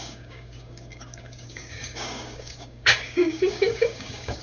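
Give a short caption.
An adult boxer and a boxer puppy play-mouthing each other: soft, quiet mouthing and breathing sounds.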